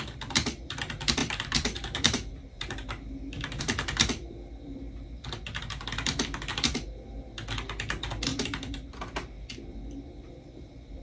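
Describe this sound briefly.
Typing on a computer keyboard: bursts of rapid key clicks separated by short pauses.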